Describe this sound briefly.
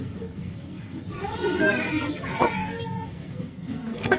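Chickens clucking.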